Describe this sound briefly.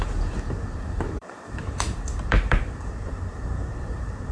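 Scattered clicks of a computer mouse and laptop keyboard.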